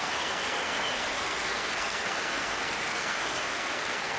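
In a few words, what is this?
crowd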